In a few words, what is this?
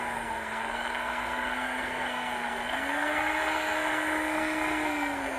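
electric drill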